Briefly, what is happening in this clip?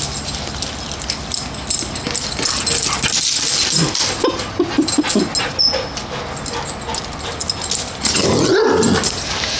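A giant schnauzer and a greyhound mix playing, with scuffling and clicking throughout.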